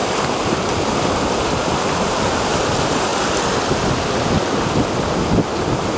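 Steady surf washing ashore, with wind buffeting the microphone.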